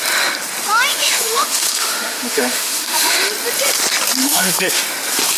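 Footsteps on a dirt trail and the rustle of people pushing through ferns and tall grass, with scattered short snaps and clicks. Voices talk briefly in between, and one word is called out near the end.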